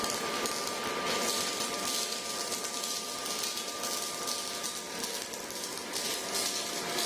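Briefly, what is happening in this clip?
H&L MMA120 inverter welder switched on.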